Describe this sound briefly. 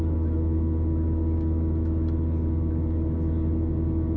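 Cabin noise of a Boeing 737-700 climbing, heard inside the cabin: the CFM56-7B turbofans' steady drone, a deep rumble with several steady humming tones over it, holding constant thrust.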